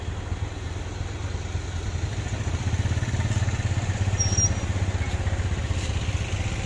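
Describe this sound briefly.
Small motorbike engines running steadily at riding pace, with a continuous low engine hum and road noise.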